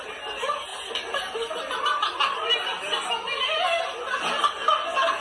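People snickering and chuckling, with bits of indistinct talk mixed in.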